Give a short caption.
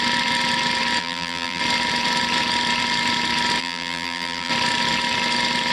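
Hitachi DK522C-10 hard drive spinning with a steady whine while its heads seek back and forth in continuous chatter.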